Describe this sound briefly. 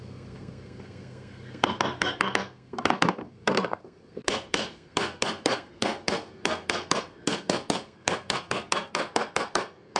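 Mallet striking the top rail of a pine slatted frame to drive it down onto the uprights.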